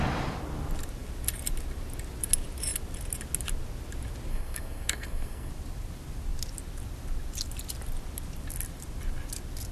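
Wind-like rushing noise fading out about half a second in, then a quiet stretch with scattered faint light clicks and rustles of small handling.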